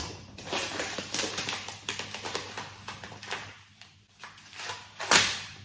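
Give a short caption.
Rustling and crinkling of a plastic food packet being handled.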